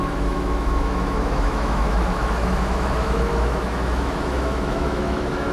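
A steady low rumble with faint steady tones above it.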